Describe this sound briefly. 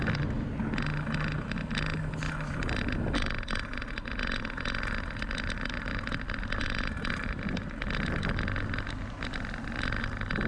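Riding noise from a camera on a moving bicycle: wind rushing over the microphone and tyres running on asphalt, with frequent small clicks and rattles from bumps in the path.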